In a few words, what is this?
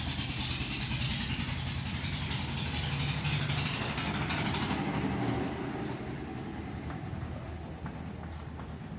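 chalk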